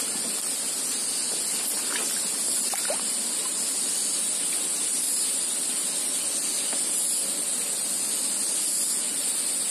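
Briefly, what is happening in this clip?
Steady high-pitched insect chorus, a continuous trill.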